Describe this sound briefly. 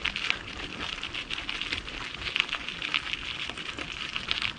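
Bicycle rolling along a campsite driveway: a dense, irregular crackle of small ticks from the tyres on the surface.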